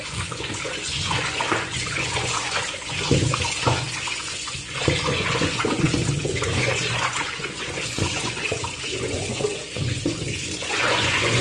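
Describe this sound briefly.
Tap water running into a plastic bowl in a stainless steel sink, splashing as fish steaks are rubbed and rinsed by hand.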